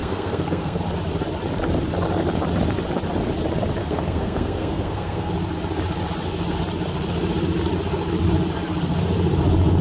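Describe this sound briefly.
Motorboat engine running with a steady low hum under wind and water rush.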